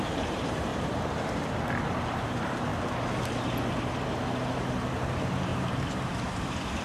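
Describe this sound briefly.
A miniature diesel locomotive, the 15-inch-gauge Baby Deltic D5905, running steadily as it hauls its train. Its engine is a faint low hum that shifts a little in pitch, under a steady rushing noise that is louder than the hum.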